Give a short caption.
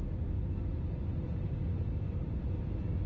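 Airbus A320 cabin noise on final approach: a steady low rumble of engines and airflow, with a faint steady hum above it.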